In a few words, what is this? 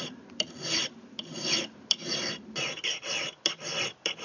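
metal file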